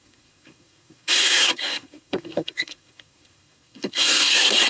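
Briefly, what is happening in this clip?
Cordless drill-driver driving wood screws through a small metal faceplate into an olivewood bowl blank, in four separate runs.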